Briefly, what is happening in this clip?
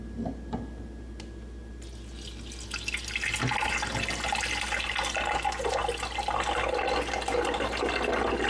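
A stream of water poured into the top fill reservoir of a HAVA R01 compact countertop dishwasher, splashing and gurgling into the tank.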